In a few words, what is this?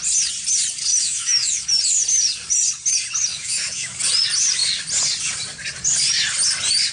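animal calls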